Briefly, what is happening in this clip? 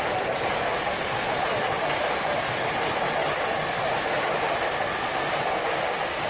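JR East E235 series electric train running past on the track, with a continuous rumble of wheels on rail. Thin, high wheel squeals come and go several times.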